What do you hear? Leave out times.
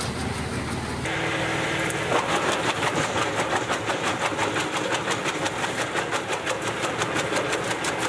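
Wood chippers running and chipping branches, in several cut-together clips: a steady engine drone under a dense, fast crackle of wood being chewed up. The sound changes abruptly from one clip to the next.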